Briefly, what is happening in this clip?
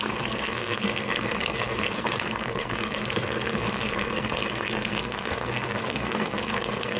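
Shrimp simmering in coconut-milk sauce in a pan: a steady bubbling sizzle.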